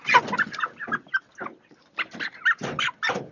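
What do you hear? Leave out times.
Cornish Cross broiler chickens clucking and squawking in short, scattered calls as they are caught by hand and loaded into a wire crate.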